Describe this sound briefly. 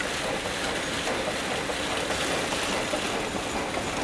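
Powered garabō (Japanese gara-spinning machine) running: a dense, steady rattling clatter from its many rotating cotton-filled cylinders and the spinning pieces beneath them, the 'gara-gara' sound the machine is named for.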